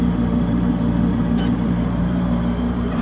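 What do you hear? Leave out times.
LG 8x ultra-slim external DVD burner spinning a disc while its software runs a task.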